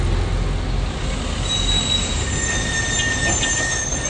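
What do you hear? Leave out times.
Truck engines running with a heavy low rumble.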